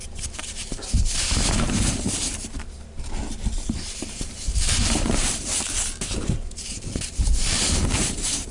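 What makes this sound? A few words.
baking soda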